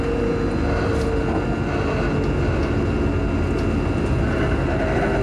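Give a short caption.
Class 334 electric multiple unit's traction motors whining as the train slows into a station, the whine falling slowly in pitch over the steady rumble of the train running on the rails.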